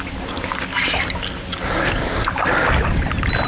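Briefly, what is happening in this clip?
Water splashing and sloshing at the surface as a released barramundi swims off.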